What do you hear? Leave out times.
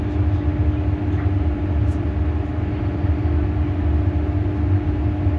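Inside a moving electric passenger train: a steady low running rumble with a constant hum at one unchanging pitch as it travels at even speed.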